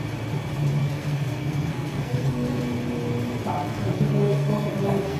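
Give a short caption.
Farsoon eForm selective laser sintering 3D printer running.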